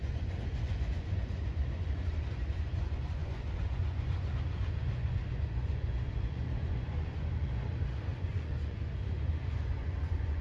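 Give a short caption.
Train running along the rails with a steady low rumble and some wheel clatter.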